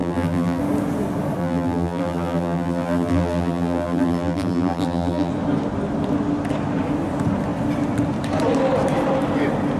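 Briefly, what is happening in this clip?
Indoor futsal game in a sports hall.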